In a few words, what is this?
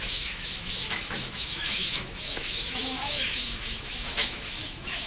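writing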